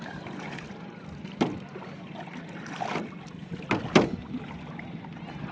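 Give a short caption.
Double-bladed paddle working a clear-hulled kayak.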